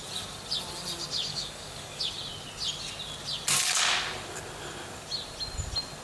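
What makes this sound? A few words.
rifle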